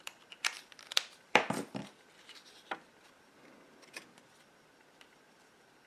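Paper and cardstock being handled on a craft mat as a sheet of gold-foil designer paper is laid onto glued green cardstock: a handful of sharp taps and clicks over the first three seconds, the loudest about one and a half seconds in, then faint handling.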